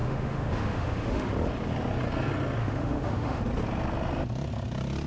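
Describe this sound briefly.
Yamaha Raptor 700R quad's single-cylinder engine with an aftermarket Monster exhaust, revving up and down as it is ridden along a rough dirt trail.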